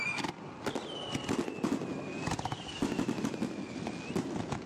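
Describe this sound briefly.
Fireworks display: a dense, continuous run of bangs and crackles.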